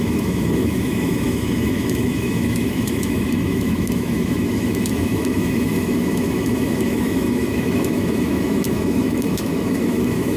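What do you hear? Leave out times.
Burner flames of a shou sugi ban charring machine torching larch boards: a steady, low rushing noise throughout, with a faint steady high whine and scattered sharp ticks.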